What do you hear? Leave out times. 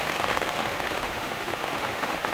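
Steady rain falling, an even, dense patter of drops with no let-up.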